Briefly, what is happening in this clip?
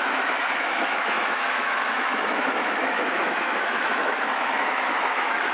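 Steady drone of engine, propeller and rushing air inside the cockpit of a Zenith CH750 Cruzer light aircraft in cruise flight, holding an even level without change.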